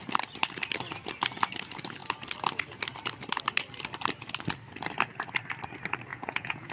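Many people's feet landing and scuffing on a dirt field as a large group does jumping-jack drills: a dense, irregular patter of sharp knocks, several a second.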